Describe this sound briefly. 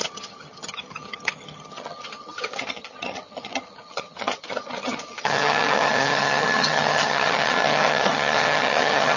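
Light metallic clinks and knocks as steel adaptor parts are handled.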